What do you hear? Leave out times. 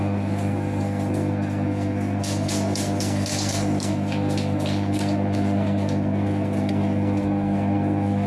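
Front-loading Hoover washing machine running a wash, its motor giving a steady hum while the drum turns and the wet laundry and water slosh inside.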